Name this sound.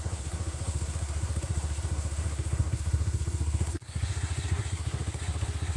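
ATV engine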